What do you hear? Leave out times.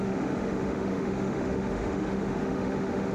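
Sany concrete pump's diesel engine and hydraulic drive running steadily under test, a constant loud machine hum with a steady low drone.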